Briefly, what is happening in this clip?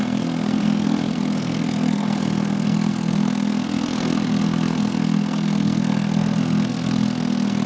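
1965 Ducktwin 3 HP two-cylinder outboard motor running steadily at an even speed, its propeller churning the water in a test barrel.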